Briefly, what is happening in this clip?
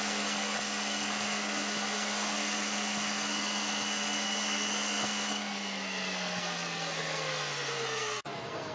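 Metal lathe running at steady speed while a friction tool rubs the red-hot spinning steel bar, a steady motor hum under a high hiss.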